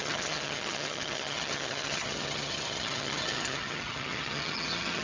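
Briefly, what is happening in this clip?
Mercedes-Benz garbage truck sounds across several abrupt cuts: a diesel engine running.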